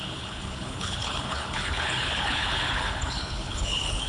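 Indoor handball play on a wooden sports-hall floor: the ball bouncing and players' shoes moving over the boards, with a few short sneaker squeaks near the end, all echoing in the large hall.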